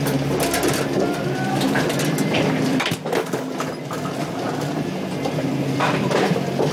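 Duckpin bowling pinsetter machinery running with a steady hum and a stream of mechanical clicks and clatter, with a sharper knock about two and a half seconds in.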